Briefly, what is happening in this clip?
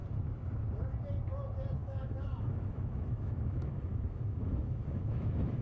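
Steady low rumble of wind on the microphone.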